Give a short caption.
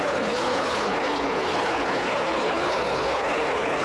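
Dirt late model race cars' V8 engines running hard under racing, a loud, continuous drone whose pitch wavers slightly as the cars circle the track.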